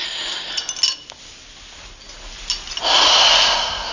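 A person's long breathy exhale, starting about three seconds in and lasting just over a second, after a few faint clicks around a second in.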